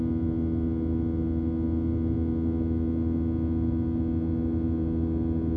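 Boeing 737-800's CFM56-7B turbofan engines during the climb, heard inside the cabin over the wing: a steady loud drone with a low rumble and a strong, even hum.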